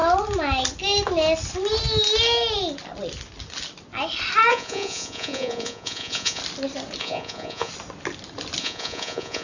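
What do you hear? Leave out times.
Plastic toy wrapping crinkling and rustling in a child's hands as she unwraps and fiddles with a small package.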